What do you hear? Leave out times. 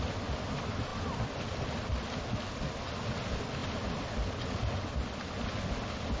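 Mountain stream rushing steadily over rocks, with irregular low thumps underneath.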